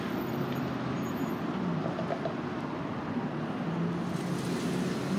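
Steady street traffic noise from cars on the road, with a low engine note coming in about four seconds in.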